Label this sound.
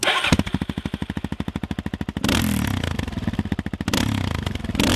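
motorcycle exhaust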